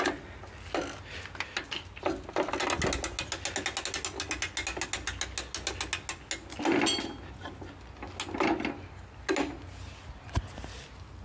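Ratcheting mechanism on a 1968 Victa Cortina 2 125cc two-stroke lawnmower: a fast, even run of clicks, about ten a second, lasting about four seconds, then a few separate knocks, the loudest about six and a half seconds in. The engine does not fire.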